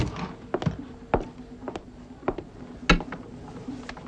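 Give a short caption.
A series of about nine sharp knocks and thuds at irregular intervals.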